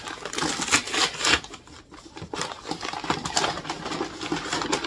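Brown kraft wrapping paper rustling and crinkling as it is pulled open by hand, in quick irregular crackles with a brief lull about two seconds in.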